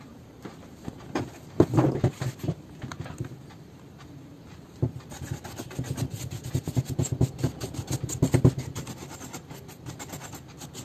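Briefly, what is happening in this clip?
Hands handling a Dell Inspiron 14 3442 laptop's motherboard and plastic base chassis as the board is fitted into the base.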